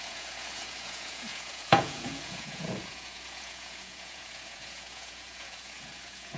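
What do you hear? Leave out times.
Stir-fried squid in black bean sauce sizzling from the hot wok, a steady hiss that slowly fades.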